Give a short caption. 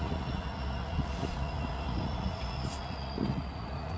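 CN SD60 diesel locomotives, with 16-cylinder EMD two-stroke engines, moving slowly in reverse while their wheel flanges squeal in long tones that rise and fall over the steady engine rumble.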